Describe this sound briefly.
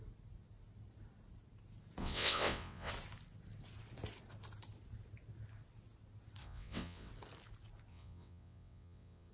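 Pink slime with foam beads squeezed, folded and pressed by hands, giving runs of sharp pops and squelches of air pockets and beads.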